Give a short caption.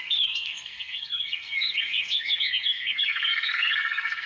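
A chorus of small birds chirping and twittering densely and without pause.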